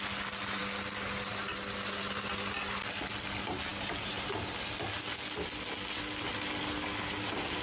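Food sizzling in a hot frying pan while a utensil stirs it, with many short clicks and scrapes of the utensil against the pan.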